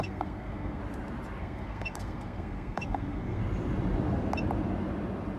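Keypad of a Nexas NexLink NL102P handheld truck diagnostic scanner giving short click-beeps as its buttons are pressed to step through the menus. There are several presses, some in quick pairs, over a steady low background rumble.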